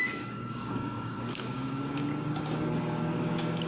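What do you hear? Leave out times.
Microwave oven.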